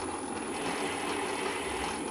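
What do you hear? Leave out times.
Optimum metal lathe running steadily with its chuck and workpiece spinning.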